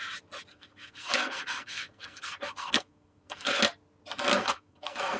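Paint-coated inflatable pineapple being pressed and rubbed against sketchbook paper: a run of short, irregular scuffing rubs.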